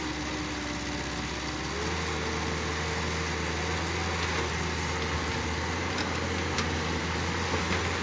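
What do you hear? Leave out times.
Caterpillar hydraulic excavator's diesel engine running under working load while digging and loading, its note gliding up and down in pitch as the hydraulics take and release load, with a few light knocks.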